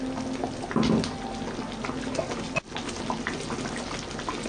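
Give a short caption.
Thick sauce simmering quietly in a metal pan while a wooden spatula stirs it, over a low steady hum.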